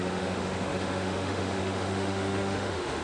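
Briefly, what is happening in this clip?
Vehicle engine droning steadily while climbing a winding mountain road.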